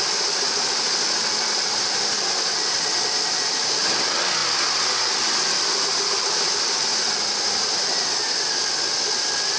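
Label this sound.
car engine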